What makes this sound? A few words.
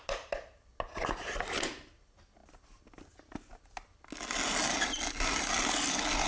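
coffee grinder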